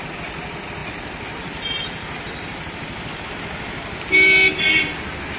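Steady road-traffic rumble as loaded sugarcane tractor-trailers pass, with a vehicle horn tooting twice in quick succession about four seconds in.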